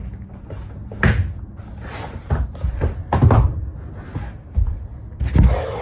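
A series of knocks and thumps, the loudest near the end as the phone is grabbed, followed by a rustle of handling.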